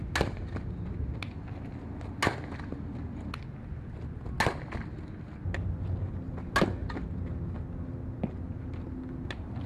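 Softball bat striking pitched softballs on chopper swings: four sharp cracks about two seconds apart, each followed by a few fainter ticks.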